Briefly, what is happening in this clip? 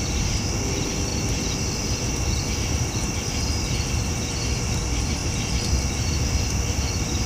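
Chorus of night-singing insects: a steady high trill with a regular chirping pulse over it, above a low steady rumble.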